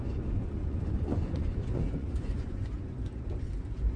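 Steady low rumble of a minibus taxi heard from inside the cabin: engine and road noise, with a few small rattles and one brief louder knock about a second in.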